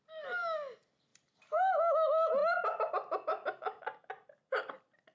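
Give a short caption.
Laughter in several long bursts, with short pauses between them.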